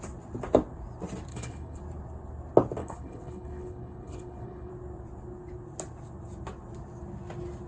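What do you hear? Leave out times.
Hands handling a plastic power adapter, its cable and an LED tower's base on a desk.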